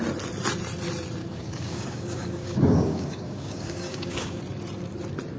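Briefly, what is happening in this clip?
Black plastic bubble wrap crinkling and crackling in the hands as a die-cast toy car is unwrapped from it, with scattered small clicks.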